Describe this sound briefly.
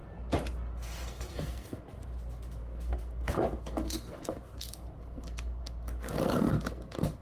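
Hands unboxing packaging: a taped cardboard parcel is cut with a utility knife and torn open, with cardboard and plastic packaging rustling and crinkling in irregular bursts.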